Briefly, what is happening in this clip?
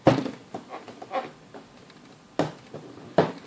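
Two plastic-backed Samsung Galaxy Tab 2 7.0 tablets handled and set down on a hard surface.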